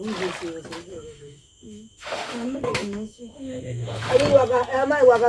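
Women talking, with a few splashes of water as the liquid pressed out of grated cassava is scooped from a metal pan into a bowl.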